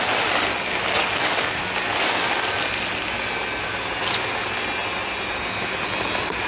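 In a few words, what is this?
ambient noise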